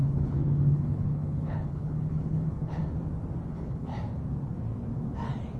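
A man breathing hard during bodyweight squats, with a sharp gasping breath about every second and a bit, one for each rep, from heavy exertion. A low steady hum runs underneath.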